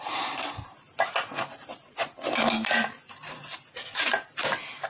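A hard plastic kitchen gadget being handled and put away: a string of clattering knocks and rubbing, loudest about two and a half to three seconds in.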